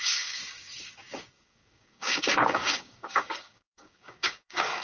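Picture book being handled: a short, faint paper rustle in the first second, then a few soft knocks and rustles.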